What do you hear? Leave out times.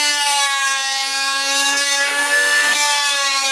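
Electric hand planer running with a steady high whine, its pitch wavering as it is pushed along a rough pallet board.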